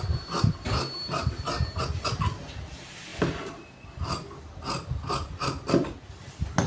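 Large tailoring shears snipping through shirt cloth on a table: a run of quick cuts about three a second, a short pause about two and a half seconds in, then more cuts.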